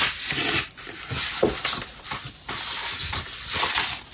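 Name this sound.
paper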